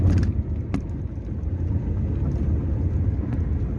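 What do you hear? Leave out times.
Car driving at motorway speed, heard from inside the cabin: a steady low rumble of road and engine noise.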